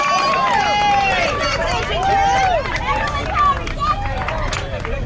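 Many young voices calling out and cheering over one another at a youth softball game, drawn-out high calls with no clear words, growing fainter toward the end.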